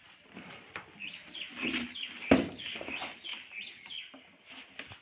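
Shredded paper packing and a cardboard box rustling and crackling as they are handled, with one loud thump about two seconds in.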